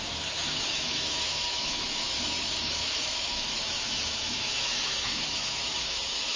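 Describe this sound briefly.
Homemade dish-washing machine running: a steady hiss throughout.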